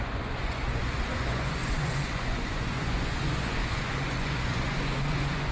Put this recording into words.
Walking on the road, Environmental sounds, Traffic Sound, Binaural recordings